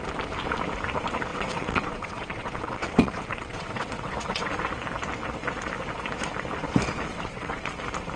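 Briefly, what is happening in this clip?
Clam knife-cut noodle soup at a rolling boil in a wide pot: steady bubbling, with a few sharp clicks along the way.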